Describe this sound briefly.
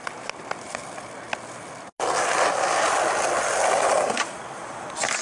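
Skateboard wheels rolling over rough concrete, with scattered sharp clicks.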